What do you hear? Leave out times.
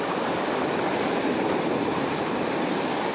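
Sea waves washing in over dark rocks and running back as foaming surf.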